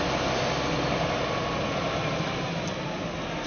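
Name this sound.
truck engine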